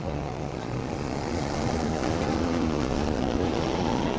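A large vehicle passing close by, a continuous rushing noise with a low steady hum that swells about one and a half seconds in and eases off near the end.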